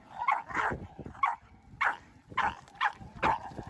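Pit bull terrier barking repeatedly at another dog, in short, sharp barks about two a second, some coming in quick pairs.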